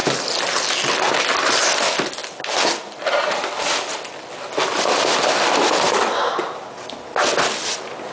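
Brown kraft paper wrapping being torn and crumpled open by hand, in irregular crinkling, rustling bursts.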